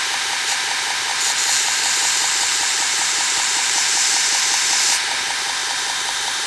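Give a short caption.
2x72 belt grinder running at about a quarter speed while a steel drill bit's cutting edge is ground against the abrasive belt.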